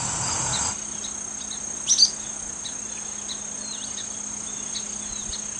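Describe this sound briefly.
A steady high-pitched insect chorus of crickets, with short bird chirps over it.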